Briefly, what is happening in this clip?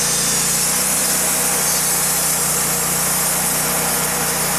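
Wood-Mizer portable band sawmill running, its engine under steady load as the band blade saws lengthwise through a large oak cant.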